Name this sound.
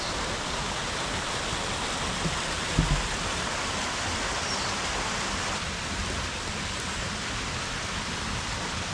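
chopping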